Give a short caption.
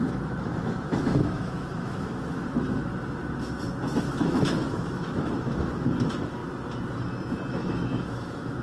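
Korail 1000-series rheostat-control electric train running at speed, heard from inside the passenger car: a steady rumble of the wheels on the rails with frequent clicking clatter over the rail joints.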